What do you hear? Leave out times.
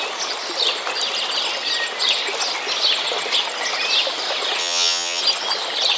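Birds chirping and calling intermittently over a steady, faint outdoor hiss, with a few brief sharper noises.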